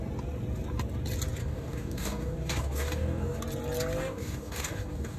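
Spoon and pestle knocking and scraping in a glazed mortar as papaya salad is mixed, with a few sharp clinks. Under it runs a steady low traffic rumble, and a passing engine rises in pitch between about two and a half and four seconds in.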